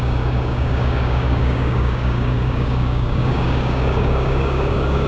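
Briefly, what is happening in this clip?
Motorbike engine running steadily at cruising speed, with wind and road noise.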